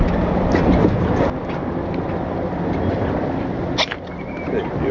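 Boat engine idling under steady wind and water noise, with a few short sharp knocks and clicks, the sharpest about four seconds in.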